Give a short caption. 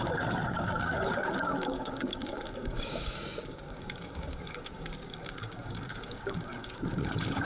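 Scuba regulator breathing heard underwater.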